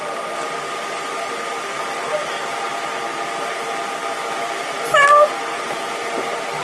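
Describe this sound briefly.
Two short, high animal calls, each a single quick pitch glide.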